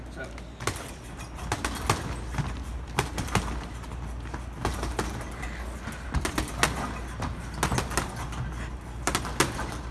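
Boxing-gloved punches landing on a hanging heavy bag: a run of sharp, irregular thuds, about two or three a second, starting half a second in.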